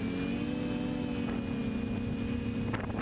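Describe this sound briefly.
TBS Discovery quadcopter's brushless motors and propellers buzzing, heard from a camera mounted on the craft. The pitch of the buzz shifts up and down with throttle.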